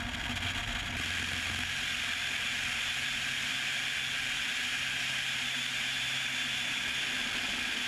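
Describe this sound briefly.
Piper Cherokee light aircraft's piston engine and propeller running at takeoff power through the takeoff and climb-out.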